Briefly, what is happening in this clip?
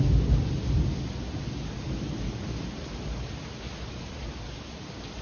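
Heavy rain pouring steadily.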